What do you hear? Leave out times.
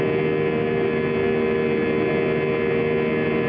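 Airbus A320 cabin noise heard from a window seat just ahead of the right engine while climbing shortly after takeoff. The IAE V2500 turbofan runs steadily under a broad rush of air, with several steady humming tones, the strongest a low hum.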